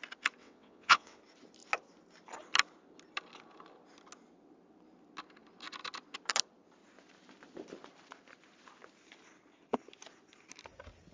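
Light clicks and taps of a socket wrench working a car battery terminal clamp, scattered through, with a quick run of clicks about five and a half seconds in.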